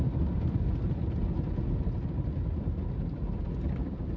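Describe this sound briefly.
Automatic car wash heard from inside the car: a steady, loud rumble of water and machinery against the body.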